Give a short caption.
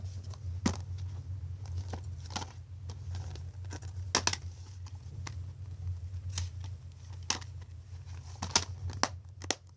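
DVD cases and packaging being handled: irregular sharp clicks and rustles of plastic and cardboard, over a steady low hum.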